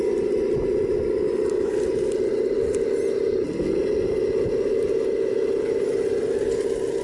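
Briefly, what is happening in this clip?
A radio-controlled Land Rover Defender D90 scale crawler running through mud with a steady mechanical whine.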